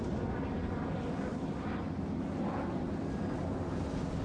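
Steady engine drone and rushing water, with wind buffeting the microphone.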